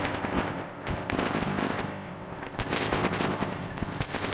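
A barrage of aerial firework shells bursting together: a continuous rumble of booms packed with rapid sharp bangs and crackles, thickening about a second in and again near the end.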